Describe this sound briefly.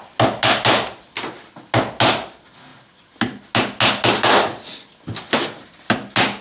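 Small hammer driving tiny nails into a wooden wing rib held in a jig.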